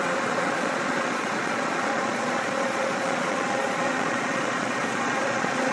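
Steady background hum of a machine shop: an even whirring noise with a faint constant tone running through it.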